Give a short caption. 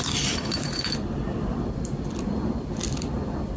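A spoon clinking and scraping against a small ceramic bowl while crunchy candied sweet-potato bits are scooped out.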